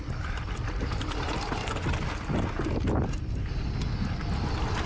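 Wind rush on the microphone with the clatter of a mountain bike riding down a dirt trail: a steady rumble of tyres over the ground, broken by many small knocks and rattles from the bike over bumps.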